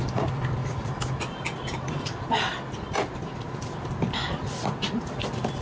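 Eating sounds: metal forks clicking and scraping through fried noodles on a foil-covered table, in scattered irregular clicks, with two short noisy mouth sounds of eating about two and a half and four and a half seconds in.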